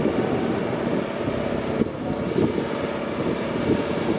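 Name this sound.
tractor engine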